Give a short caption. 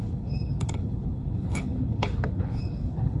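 Typing on a computer keyboard: irregular, quick key clicks, in runs with short pauses, over a steady low background rumble.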